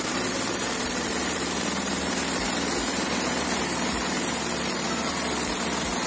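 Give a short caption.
Small petrol long-tail engine of a pirogue running steadily, heard loud and close from aboard the boat.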